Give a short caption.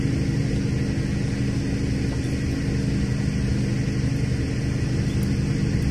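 A motor running steadily, giving a low, even hum with no change in pitch.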